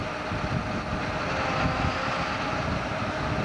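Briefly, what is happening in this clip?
John Deere 9600 combine's diesel engine running as the machine moves slowly, a steady mechanical drone with a constant whine over it. Wind buffets the microphone.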